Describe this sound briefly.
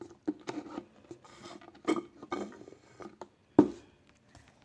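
Wet mouth sounds of drinking from a paper fast-food cup: sipping, smacking and swallowing in short bursts.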